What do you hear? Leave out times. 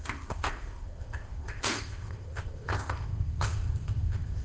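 Scattered clicks and knocks of a plasma TV's Y-sustain circuit board being handled and pulled free of its metal chassis.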